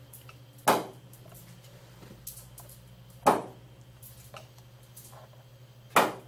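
A small polyurethane caster wheel thrown down onto a hard floor three times, each landing a sharp impact that dies away quickly, about two and a half seconds apart. A steady low hum runs underneath.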